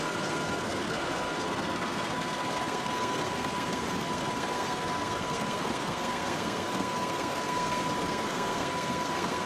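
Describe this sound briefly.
Military helicopter in steady flight, heard from on board: constant rotor and engine noise with a steady high whine running through it.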